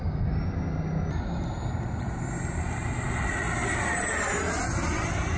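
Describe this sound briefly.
E-flite Havoc RC jet's 80 mm electric ducted fan, fitted with a cut-down Wemotec EVO rotor, whining at high pitch in flight.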